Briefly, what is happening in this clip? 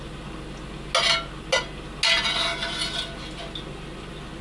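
Kitchenware clattering as soup is transferred from a pot into a glass jar: scattered sharp clinks and knocks of utensils against crockery, with a few short spells of pouring and scraping, over a low steady hum.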